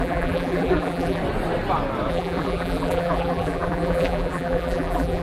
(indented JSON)
{
  "title": "Legislative Yuan, Taiwan - occupied the Legislative Yuan",
  "date": "2014-03-27 20:49:00",
  "description": "Student activism, students occupied the Legislative Yuan（Occupied Parliament）",
  "latitude": "25.04",
  "longitude": "121.52",
  "altitude": "11",
  "timezone": "Asia/Taipei"
}